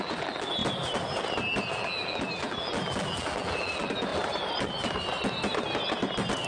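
Aerial firework shells bursting: a dense, continuous run of bangs and crackles. Over them a high whistle falls in pitch, repeating about once a second.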